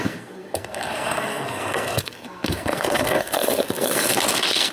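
Plastic shrink-wrap on a sealed trading-card box crinkling and crackling under the fingers as the box is handled and turned over, in irregular bursts of small clicks and rustles.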